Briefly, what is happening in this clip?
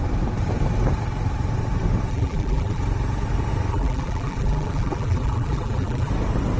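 Motorcycle engine running steadily while riding, with road and wind noise.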